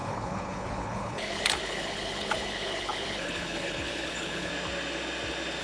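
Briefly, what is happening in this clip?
Steady fan-like whir from workbench equipment.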